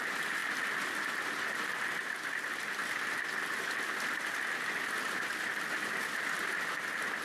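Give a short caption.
Heavy hail pelting down on a paved patio and yard: a loud, steady clatter of countless small impacts that does not let up.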